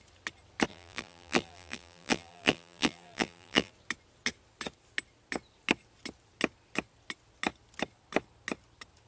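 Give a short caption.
A hatchet chopping into a dead log.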